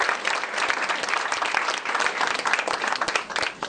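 Audience applauding, a dense clatter of many people clapping.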